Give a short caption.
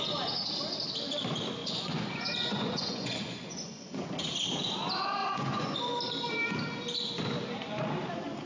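Basketball game on a hardwood court: the ball bouncing, sneakers squeaking on the floor, and players' indistinct calls and shouts.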